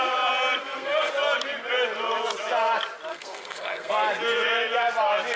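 Football supporters' male voices chanting and shouting, with long held notes from several voices overlapping.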